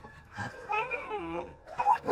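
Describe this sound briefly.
A small dog barking in short, high yips, several in quick succession.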